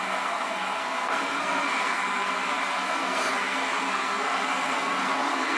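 Ecovacs Deebot T9+ robot vacuum running as it cleans a parquet floor: a steady whir of its suction fan and brushes, with a brief click about a second in.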